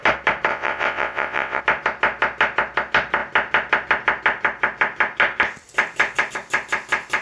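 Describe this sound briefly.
Kitchen knife chopping a cucumber into rounds on a plastic cutting board.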